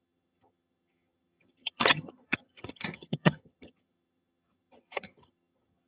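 Handling noise from the camera being gripped and repositioned: a cluster of knocks, rubs and clicks about one and a half seconds in, then a couple more bumps near the end.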